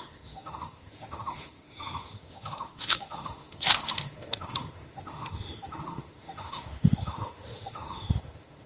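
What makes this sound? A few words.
bird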